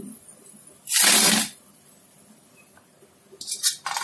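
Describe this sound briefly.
Crisp fried potato pakodas set down on a steel plate.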